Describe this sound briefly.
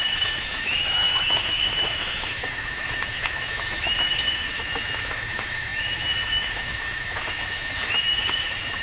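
Rainforest insect chorus: a steady high buzz and a constant shrill tone.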